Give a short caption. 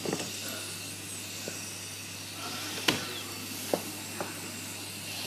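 Carette 776 live-steam toy locomotive running on its track: a steady hiss of steam with scattered light clicks, and several louder bursts of hissing.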